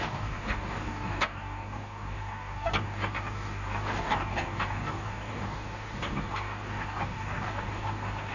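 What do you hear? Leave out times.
JCB 3DX backhoe loader's diesel engine running steadily under load while the backhoe arm digs and swings soil, with scattered sharp knocks from the working machine.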